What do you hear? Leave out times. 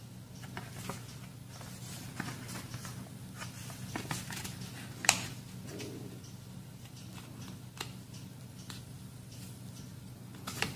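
A sheet of origami paper rustling and being creased by hand, in faint scattered crinkles and light taps on the table.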